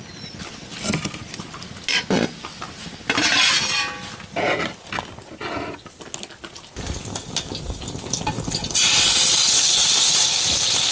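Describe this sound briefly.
Sweet potato slices sizzling in oil in a stainless steel pan over a wood fire, with a knife scraping and clinking against the pan as the slices are worked.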